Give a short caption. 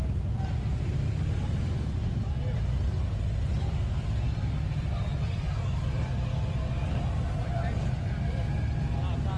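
Motorcycle engines running in a steady low rumble, with a crowd talking in the background.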